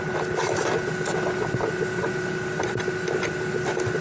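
Small irregular clicks and taps of a hand fitting a small metal part into the foam wall of a mini egg incubator, two sharper clicks a little under two seconds and about three seconds in, over a steady machine hum.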